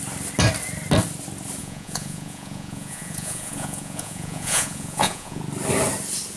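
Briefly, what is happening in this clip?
Domestic cat purring steadily.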